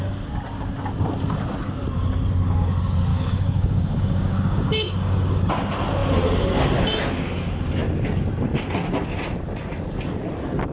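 Vehicle engine running steadily as it drives over a rough, muddy road, with a short high-pitched beep about four and a half seconds in and a few knocks and rattles later on.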